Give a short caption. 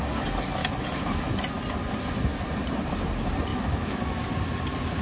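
Heavy diesel earthmoving machines running, their engine note rising and falling, with the clatter of steel crawler tracks and scattered metallic clanks.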